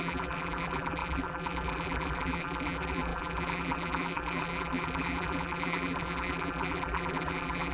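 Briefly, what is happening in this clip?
Komatsu PC71 excavator's diesel engine idling steadily, the machine standing still with its boom raised.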